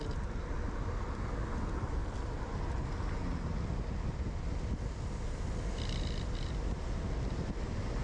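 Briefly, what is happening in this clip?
Wind rushing over an action camera's microphone on a bicycle speeding downhill, mixed with steady road and traffic noise.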